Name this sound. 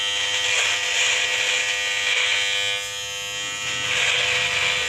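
hair trimmer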